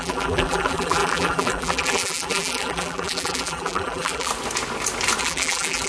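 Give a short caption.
A pot of water at a rolling boil, bubbling steadily.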